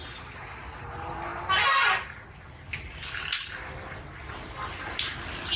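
A plastic squeeze bottle of sauce squirting and sputtering once, briefly, about a second in, over a low hum of street traffic, with a sharp click a little later.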